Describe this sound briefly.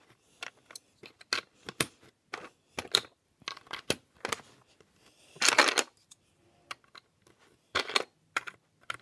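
Plastic LEGO bricks clicking and clattering as they are picked up, handled and pressed together onto a baseplate: irregular sharp clicks with a few louder rattling clusters.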